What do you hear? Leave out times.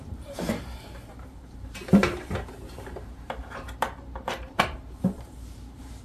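Handling noise from a small plastic photo printer and its power cable: scattered knocks, thumps and rustles as the cable is unwrapped and plugged into the back and the printer is shifted across a stool top.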